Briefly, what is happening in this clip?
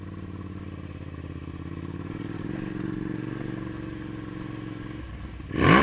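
Motorcycle engine running while riding on a dirt road, its pitch rising and falling with the throttle.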